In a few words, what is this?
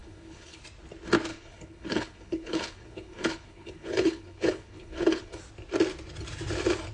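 ice chewing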